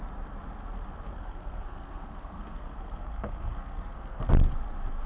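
Car engine idling and low road rumble heard from inside the cabin while the car sits in slow traffic. A single short, loud thump comes about three-quarters of the way through.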